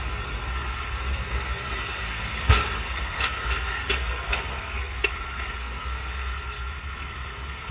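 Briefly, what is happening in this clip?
Steady low rumble of passing road traffic.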